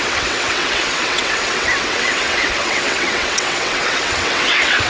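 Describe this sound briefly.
Jungle ambience: a steady even hiss with short chirping calls of small birds scattered through it.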